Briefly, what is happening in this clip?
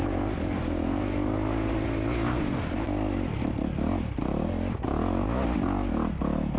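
Dirt bike engine heard from the rider's helmet camera, revving up and down as the bike is ridden along a rough trail.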